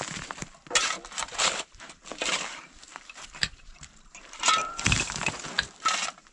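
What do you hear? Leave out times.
Long-handled digging tools, a hoe and a pick, striking and scraping stony dirt in irregular strokes, with loose stones clinking. Now and then the metal blade rings briefly as it hits a stone.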